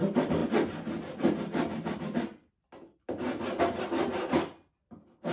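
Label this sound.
sanding block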